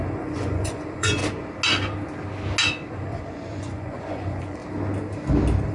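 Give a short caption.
Metal spoon scraping and clinking against a frying pan as fried aubergine halves are pressed open for stuffing: irregular light taps and scrapes.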